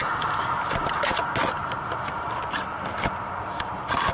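Irregular light clicks, knocks and scrapes of handling, with a cluster of louder knocks about four seconds in, over a steady faint background noise.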